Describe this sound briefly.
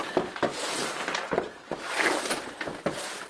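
Homemade twig broom, made from wild berry bushes, sweeping dry debris and grit across wooden floorboards in repeated scraping strokes.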